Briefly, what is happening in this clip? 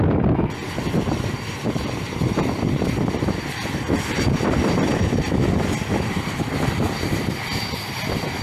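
Flight-deck jet engine noise.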